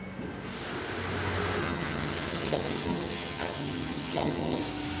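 A steady hiss sets in about half a second in and holds level, with a faint steady hum under it.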